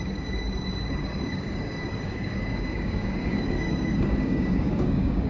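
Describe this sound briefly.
Steel train wheels squealing on curved track, high-pitched over a low rail rumble.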